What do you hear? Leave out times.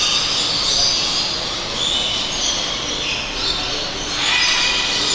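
Many birds calling and chirping inside a large indoor aviary: a dense, overlapping chorus of high-pitched calls over a steady background noise.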